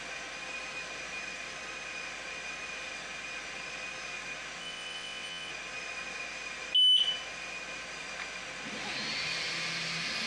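xTool S1 20W laser engraver humming steadily, then two short high beeps about seven seconds in as the scoring job starts. About two seconds later a louder rushing fan noise comes in with a rising whine and holds.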